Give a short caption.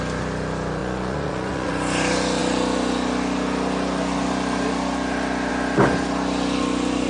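Engine running steadily.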